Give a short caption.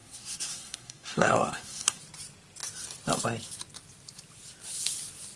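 Craft scissors snipping around a stamped cardstock flower in many small, quick cuts.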